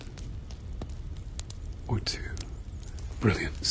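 A man's soft, murmured voice, twice, over a steady low hum, with faint scattered clicks from handling the lens held up to the camera.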